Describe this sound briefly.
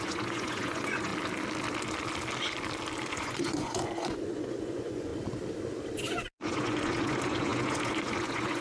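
Chicken and coconut-milk soup bubbling steadily at a boil in a pot on the stove.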